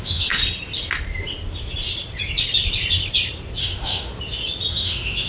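Two sharp knocks about half a second in, half a second apart: a bare fist hammering down on a small stone laid on a larger rock. Small birds chirp steadily behind.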